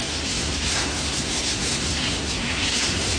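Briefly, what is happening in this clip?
Whiteboard eraser wiping dry-erase marker off a whiteboard in repeated strokes, a steady rubbing hiss.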